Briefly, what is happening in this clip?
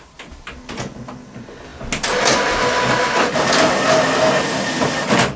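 Epson WorkForce Pro WF-R5690's automatic document feeder taking in a sheet.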